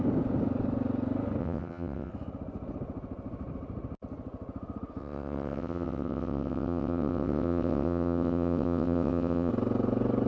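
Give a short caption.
Honda XR650L's single-cylinder four-stroke engine running while the bike is ridden on a gravel road.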